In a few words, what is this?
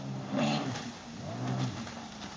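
jet ski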